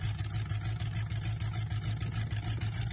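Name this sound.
car engine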